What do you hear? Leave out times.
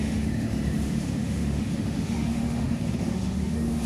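Racing kart engine running hard at speed, heard from on board the kart, a steady buzzing engine note.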